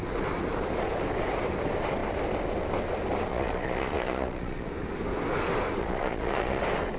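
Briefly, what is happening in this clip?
Steady rush of wind and road noise from a moving motorbike.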